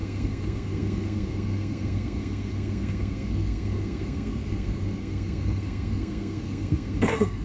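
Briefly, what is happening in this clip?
Steady cabin rumble of a jet airliner taxiing, with a constant low hum from the engines at low thrust.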